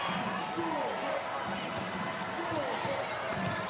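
A basketball being dribbled on a hardwood court, with short squeaks and the steady noise of an arena crowd.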